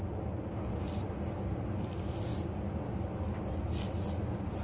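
A steady low rumble runs under a few brief, faint scratchy rustles, about every two seconds, as a hand brush is worked through fursuit fur and the fur is cleaned out of it.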